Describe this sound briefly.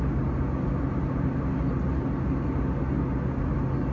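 Airbus A320-200 passenger cabin in cruise.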